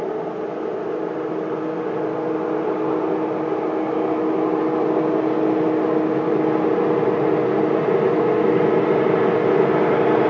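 ICE 1 high-speed train (class 401 power car) pulling into the platform: a steady hum with two steady tones, growing louder as it approaches.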